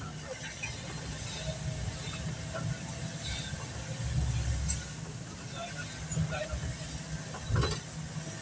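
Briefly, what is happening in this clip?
Engine and road noise inside a moving passenger van's cabin.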